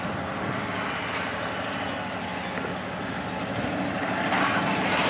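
Diesel locomotive engine running under power as the train approaches, a steady rumbling drone that grows louder near the end.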